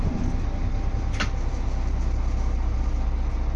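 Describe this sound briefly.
Mechanized fishing trawler's diesel engine running steadily, a loud low drone.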